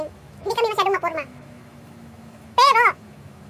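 One short high-pitched call about three seconds in, rising and then falling in pitch, set apart from the surrounding talk.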